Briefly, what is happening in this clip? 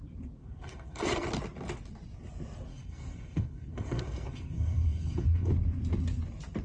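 Objects being handled and moved about: scattered clicks, knocks and rustling.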